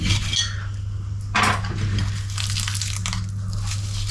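Crisp, flaky puff pastry crackling and tearing as a knife cuts through a sausage-and-bacon pastry bake and hands pull it apart, with two sharper cracks about a half and one and a half seconds in.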